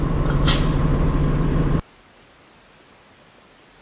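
A vehicle engine idling with a steady low hum, with a brief hiss under a second in. About halfway through it cuts off abruptly, leaving only a faint even hiss.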